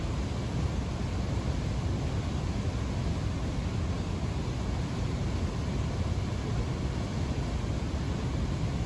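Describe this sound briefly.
Devi's Fall waterfall pouring into a narrow rock gorge: a loud, steady rush of falling water, heaviest in the low end.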